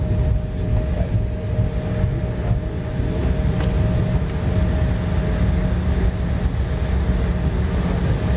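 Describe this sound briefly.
Inside the cabin of an Embraer regional jet decelerating on the runway just after landing: a loud, steady low rumble from the wheels and engines, with a faint steady engine whine over it.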